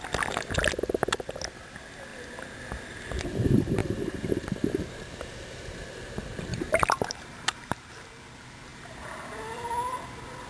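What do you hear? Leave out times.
Sea water sloshing and splashing against a camera held at the surface, with two bursts of sharp splashing crackle and a low, muffled gurgle in between while the camera is under water.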